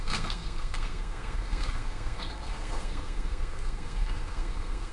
Sound effects > Other
Water dripping on my ceiling
Some water apparently dripping inside my house's ceiling, creating a river like sound. My roommate makes some noise in the beginning. Recorded with the integrated microphones on a Zoom H5, stereo settings.
dripping, h5, water